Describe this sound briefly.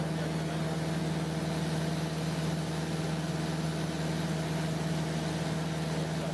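Piston engine and propeller of a high-wing light aircraft running steadily in cruise, heard from inside the cabin.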